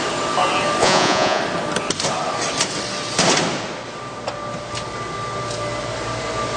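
Knocks and bangs of someone climbing the steps into a fire engine's cab. The loudest bang, about three and a half seconds in, is the cab door shutting; after it the sound turns duller, with a low hum from the cab. A steady high tone runs underneath.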